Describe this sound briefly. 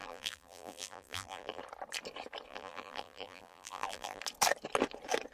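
Close-miked wet chewing of a mouthful of curried rice and chicken feet: a dense run of small sticky mouth clicks, broken by a few short pauses.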